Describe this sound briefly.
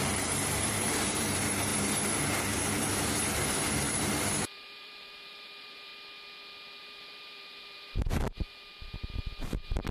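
Lockheed C-130J Hercules turboprop engines and propellers running steadily, a loud even roar with a steady hum.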